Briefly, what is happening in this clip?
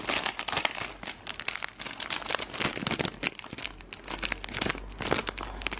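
Foil-backed sheets of rubber bicycle puncture patches being handled, crinkling and crackling irregularly.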